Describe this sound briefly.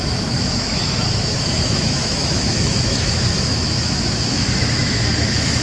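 Steady outdoor background noise: a low rumble with a constant high hiss above it, unchanging throughout.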